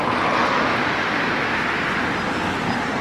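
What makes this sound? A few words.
road traffic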